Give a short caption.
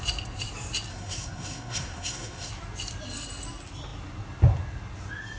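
A small glass jar of crispy fried shallots shaken over a bowl of soup.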